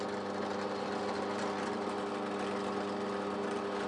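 Parkside bench drill press running at a steady speed with a Forstner bit in the chuck: an even motor hum.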